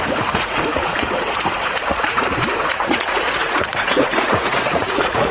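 Water splashing as people run and wade through a shallow, stony stream, over the steady rush of the flowing water.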